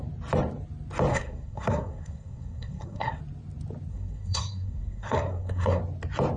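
Knife slicing zucchini on a wooden cutting board: sharp chops about two a second, in two runs with a pause in the middle.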